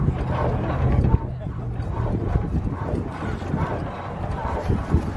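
Antique single-cylinder stationary gas engine running with an uneven, knocking chug, with voices in the background.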